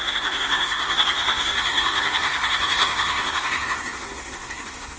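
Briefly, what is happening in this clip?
Graphite pencil hatching on drawing paper on an easel board.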